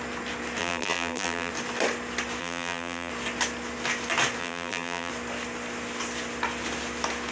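Black plastic parcel wrapping being torn and crumpled by hand, in scattered, irregular crackles and rustles.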